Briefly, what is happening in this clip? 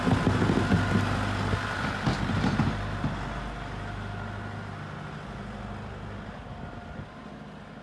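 Compact tractor's diesel engine running close by, steady for most of the time.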